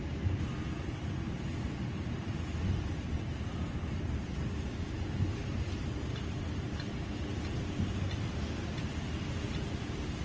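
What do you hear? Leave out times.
Heavy construction machinery running steadily with a low rumble.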